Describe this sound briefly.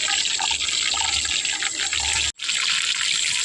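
Fish frying in oil in a wok over a wood fire, a steady crackling sizzle.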